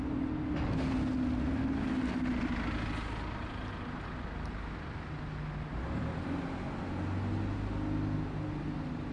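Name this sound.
bus traffic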